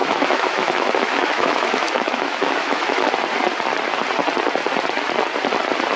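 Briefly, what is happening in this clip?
Steady rain falling, a dense, even hiss of many drops that keeps up without a break.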